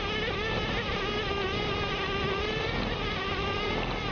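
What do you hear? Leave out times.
Traxxas T-Maxx's two-stroke nitro engine running hard as the truck is driven, heard close up from on board: a steady high-pitched buzz whose pitch wavers and briefly climbs as the throttle changes.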